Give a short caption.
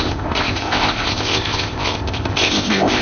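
Plastic treat packaging crinkling and rustling, with small irregular clicks and knocks, as packets of dog dental sticks are handled and picked through in a plastic bin.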